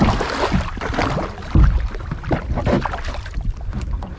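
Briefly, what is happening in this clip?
Sounds of a small fishing boat on the water: a rushing, rustling noise full of knocks.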